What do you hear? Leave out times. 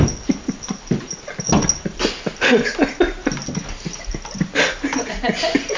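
A small cardboard treat box knocking and scraping against the carpet and wall as a cat walks blind with its head stuck inside, with irregular sharp knocks and short breathy sounds between them.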